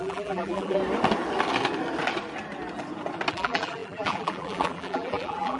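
Skateboard wheels rolling on concrete with several sharp clacks of boards striking the ground, over steady chatter from a crowd of skaters and onlookers.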